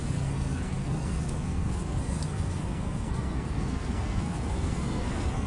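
Steady outdoor background noise: an even low rumble with hiss above it, holding one level throughout with no distinct events.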